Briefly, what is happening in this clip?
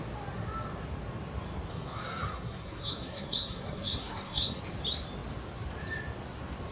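Cinereous tit (glatik batu) singing.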